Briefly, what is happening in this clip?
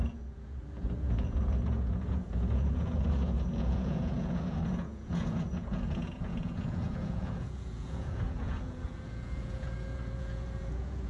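Mini excavator's diesel engine running under load while its bucket digs a trench in clay.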